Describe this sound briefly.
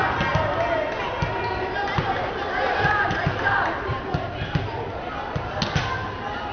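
Volleyball being bounced on a hardwood gym floor, repeated thumps, over steady crowd chatter in a large echoing gym.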